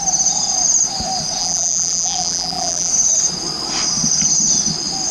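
Steady, pulsing high-pitched insect chorus, with faint short cooing notes of a spotted dove scattered through it.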